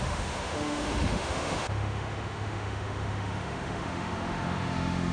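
A steady rushing noise, then about one and a half seconds in it changes abruptly to a motor vehicle's engine running with a steady low hum.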